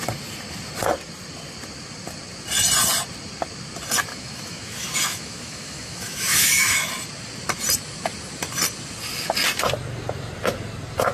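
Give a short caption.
Hand work on wood: scattered sharp knocks and taps.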